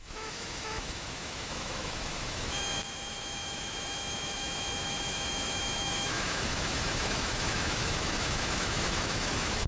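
Loud, steady static hiss that slowly grows louder, with faint steady whistling tones for a few seconds in the middle; it starts and cuts off abruptly.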